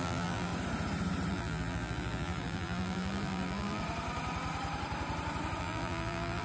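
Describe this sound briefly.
Engine of a walk-behind two-wheel hand tractor with a brush-mowing attachment running steadily under load while clearing brush, its pitch wavering slightly up and down as the load changes.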